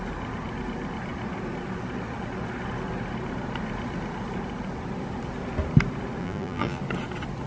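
Steady low background hum and hiss, with a single sharp click about six seconds in and a few faint ticks shortly after.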